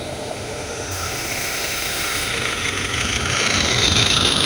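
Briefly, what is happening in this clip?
Roundhouse Sammy live-steam locomotive running with its chuffer giving rapid steam exhaust beats and hiss, and its train rattling on the track.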